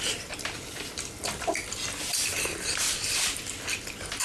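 Mukbang eating sounds from two people eating a pork salad with fresh greens by hand: chewing and lip-smacking, with scattered short clicks, the sharpest about two seconds in.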